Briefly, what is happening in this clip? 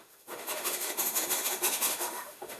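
Metal ladle scraping and stirring a mashed green-pea filling around an aluminium kadhai.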